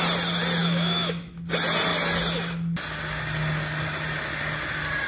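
Festool cordless drill-driver driving screws that fix the butt pad onto a shotgun stock's recoil system. It runs twice for about a second each, then for about two and a half seconds at a slightly lower pitch and more quietly.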